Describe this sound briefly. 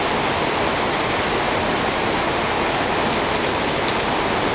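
Heavy thunderstorm downpour falling steadily on the street and parked cars: an even, unbroken hiss of rain.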